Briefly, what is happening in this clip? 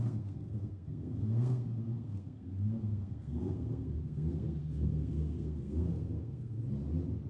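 Nissan 350Z's 3.5-litre V6 running, the revs rising and falling unevenly.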